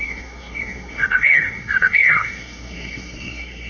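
Birdsong: short chirps repeating throughout, with two much louder whistled calls a little past a second in and around two seconds in, each a short note followed by a whistle that rises and then falls.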